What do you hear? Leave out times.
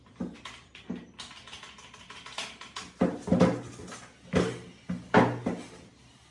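An old Stihl chainsaw being handled and set down on a wooden table: a string of knocks and clatters of its housing and bar against the wood.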